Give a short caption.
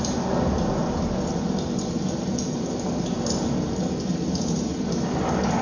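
Recorded rain-and-thunder soundscape played as stage accompaniment.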